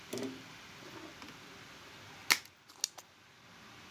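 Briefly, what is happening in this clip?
Irregular sharp clicks and knocks from a mixer's circuit board and its plastic ribbon-cable connectors being handled and shifted, over a low steady background noise.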